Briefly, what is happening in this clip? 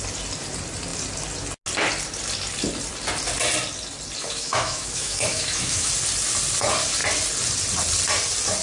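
Garlic, chili and sliced onion sizzling in hot oil in a frying pan, with the scrape and clack of a spatula stirring against the pan.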